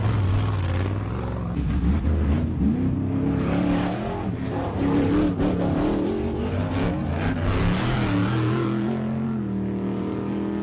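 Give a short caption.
Ultra4 off-road race buggies' engines revving hard, their pitch rising and falling with the throttle.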